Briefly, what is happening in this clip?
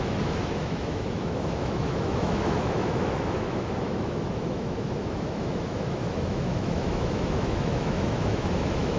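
Pacific surf breaking and washing up a sandy beach.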